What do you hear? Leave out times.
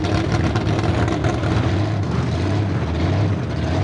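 Supercharged gasser drag-racing engines.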